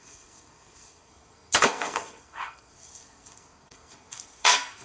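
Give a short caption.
Rotten wooden fence boards being wrenched and broken off by hand: a string of sharp wood cracks and clattering knocks in several clusters, with quiet gaps between.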